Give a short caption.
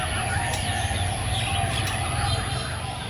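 Many caged songbirds singing and chirping at once in a dense, overlapping chorus, over a steady high-pitched whine and a low hum.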